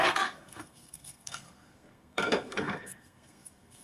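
Raw bone-in mutton pieces being dropped into a metal pressure cooker: two short bursts of clattering, at the start and about two and a half seconds in.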